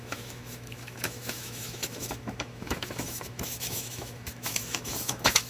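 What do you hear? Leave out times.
Paper rustling and crackling as a packing slip and mailing envelope are handled.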